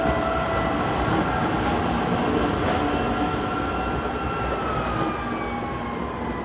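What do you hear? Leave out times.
Commuter train running past a station platform with a steady rumble.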